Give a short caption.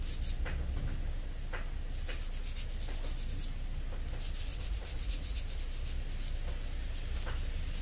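Emery board filing a man's fingernails: quick, short scratchy strokes that come in fast runs with brief pauses between them.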